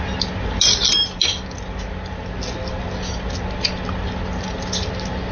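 Cutlery clinking sharply against a dish three times in quick succession about half a second in, with a few faint small clicks afterwards and a low steady hum underneath.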